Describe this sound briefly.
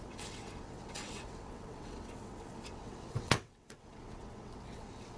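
Quarter-inch drive socket and extension turning a threaded hex plug out of a Mopar A904 TorqueFlite transmission case: scattered metallic clicks and clinks.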